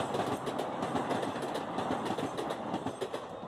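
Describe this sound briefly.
Indian Railways passenger coaches running through at speed: a continuous noise of steel wheels on rail with clatter over the rail joints.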